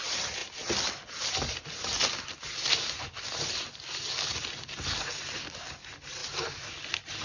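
A handmade wooden-knob barren rubbed in quick back-and-forth strokes over brown kraft paper, a dry, irregular rubbing. It is burnishing the paper onto an inked collagraph plate to pull a print by hand without a press.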